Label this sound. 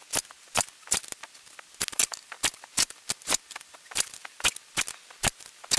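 impact driver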